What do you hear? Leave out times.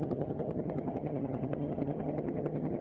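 Helicopter rotor chop: a loud, steady, rapid beating that holds at an even level.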